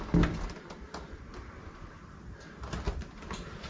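A sharp knock about a third of a second in, then a few faint scattered clicks and scuffs: footsteps and hands on wet rock inside a small cave, with a short echo.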